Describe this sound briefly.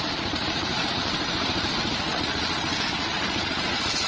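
Homemade table circular saw running steadily, its blade spinning with a dense mechanical drone and fine rapid pulsing, mostly free between cuts on teak logs.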